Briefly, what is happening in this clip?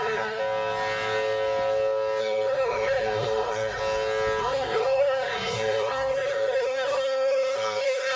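Federal Signal Thunderbolt 1000T siren with a 4/5-port rotor sounding a steady two-tone wail while its horn rotates.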